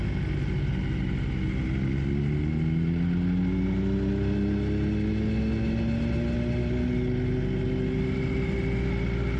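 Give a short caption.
BMW motorcycle engine heard onboard while riding.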